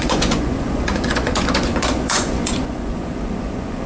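Typing on a laptop keyboard: a quick, uneven run of key clicks with one louder key strike a little over two seconds in. The typing then stops for the last second or so.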